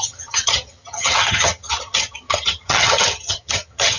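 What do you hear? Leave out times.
Foil wrapper of a hockey card pack crinkling and tearing open by hand, in irregular crackly bursts with short gaps between.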